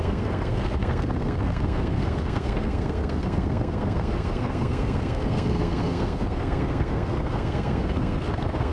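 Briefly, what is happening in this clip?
Motorcycle engine running while riding along at road speed, mixed with heavy wind buffeting on the microphone in a steady, loud rush.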